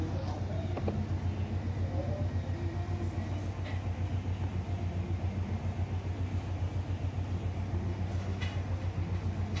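Steady low mechanical hum with a rapid, even flutter, and a few faint clicks over it.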